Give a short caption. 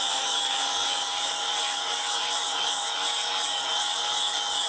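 Cordless angle grinder running steadily while grinding down a pipe fitting, its motor whine sagging in pitch and recovering several times as the disc bites into the part.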